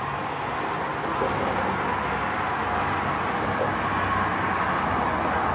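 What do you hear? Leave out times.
Steady traffic noise from a busy freeway: the tyres and engines of many passing cars blended into a constant rush.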